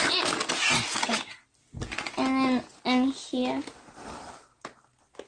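Toy packaging rustling and crinkling as it is handled, for about a second and a half, then a few short hummed or spoken sounds from a voice.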